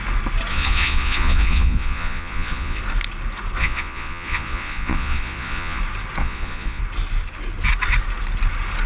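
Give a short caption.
Mountain bike ridden fast downhill, heard from a helmet-mounted camera: tyres rolling over dirt, the bike rattling, and frequent sharp knocks from bumps, over a steady rush of wind on the microphone.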